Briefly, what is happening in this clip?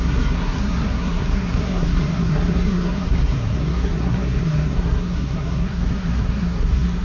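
Diesel locomotive engine running in a steady low drone with a regular throb as the passenger train moves slowly past.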